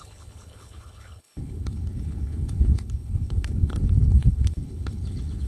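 Wood campfire crackling, with irregular sharp pops and snaps over a low, fluctuating rumble; the crackling starts after a short quieter stretch near the beginning.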